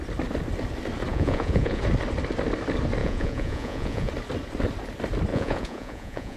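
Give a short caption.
Wind rushing over the microphone along with a Santa Cruz Nomad V6 full-suspension mountain bike's tyres rolling over dirt and rock, the frame and chain rattling and knocking over bumps as it descends the trail.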